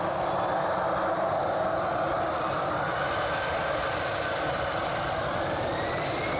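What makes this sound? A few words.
jet engine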